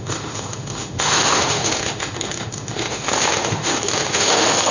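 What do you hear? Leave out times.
Baking paper crinkling and rustling as a cream-filled sponge cake roll is rolled up and wrapped in it, in irregular bursts.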